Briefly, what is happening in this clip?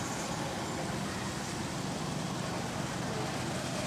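Steady background noise of road traffic.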